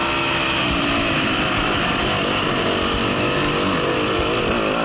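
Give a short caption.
Motocross dirt bike engine heard close up from a camera on the rider, revving up and falling back again and again as it is ridden along the track, over a steady rush of wind on the microphone.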